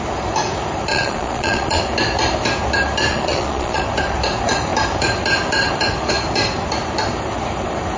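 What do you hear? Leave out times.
Metal utensil clattering against a cooking pot.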